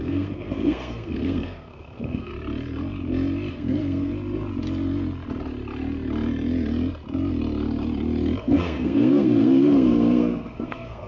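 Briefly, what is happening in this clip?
Dirt bike engine on slow, technical single track, revving up and dropping back again and again as the throttle is worked, with scattered knocks and clatter.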